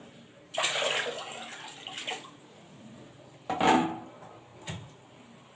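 Water poured out of a plastic basin, splashing loudly for about a second and a half, then a second, shorter splash about three seconds later.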